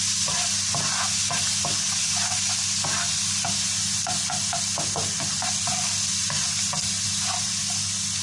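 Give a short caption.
Garlic paste sizzling in hot oil in a frying pan while a slotted spatula stirs it.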